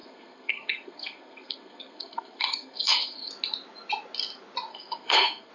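Close-up eating sounds of a person eating snow crab meat by hand: scattered wet smacks, sucks and clicks of chewing and finger-licking, with three louder smacks near the start, about halfway and near the end.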